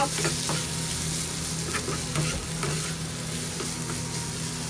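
Diced tempeh frying in a sweet soy glaze in a nonstick wok, a steady sizzle with a spatula scraping and stirring it in a few short strokes.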